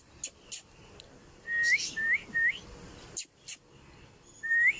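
Short whistles, each holding a note and then flicking upward: three in quick succession about one and a half seconds in, then two more near the end. A few sharp clicks come early and again in the middle.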